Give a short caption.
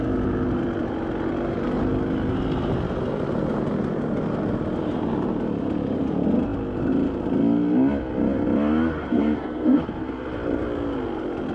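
Off-road vehicle engine running on a trail.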